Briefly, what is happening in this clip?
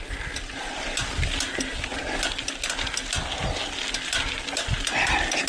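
Mountain bike descending a rocky trail, the bike rattling and clattering over stones with many sharp clicks.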